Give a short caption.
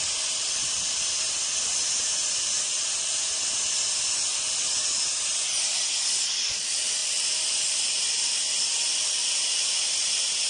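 Angle grinder running steadily, grinding a small metal part held against the disc: a continuous high-pitched hiss over a faint motor whine.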